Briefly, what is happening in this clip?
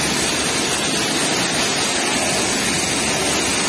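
High-pressure water jet from a pressure-washer lance spraying against the tarpaulin curtain side of a truck trailer.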